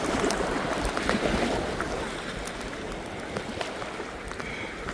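Choppy fjord water lapping and sloshing close to the microphone, with wind rumbling on the mic.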